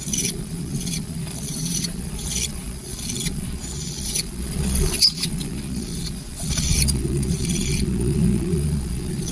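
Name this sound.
parrot flock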